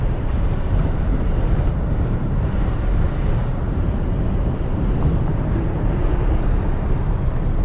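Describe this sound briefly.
Steady low rumble of a car driving on city roads: engine and tyre noise.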